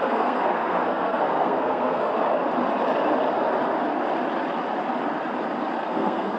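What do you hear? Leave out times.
A miniature railway train running along its track, heard from atop the locomotive.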